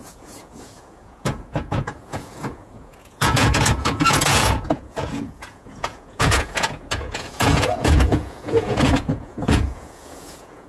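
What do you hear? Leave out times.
Cooking gear and utensils being handled: a series of clicks, knocks and clatters.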